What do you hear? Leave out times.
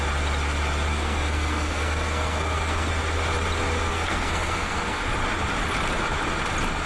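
A car's engine and road noise heard from inside the cabin through a dashcam: a steady low hum with a few sharp knocks.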